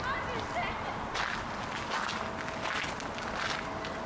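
Footsteps crunching on a fine gravel path, four steps about 0.7 s apart, from someone walking at an easy pace.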